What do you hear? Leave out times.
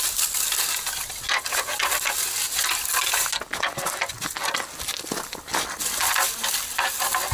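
Two red deer stags fighting in the rut, their locked antlers clacking and scraping while the dry scrub crackles under them.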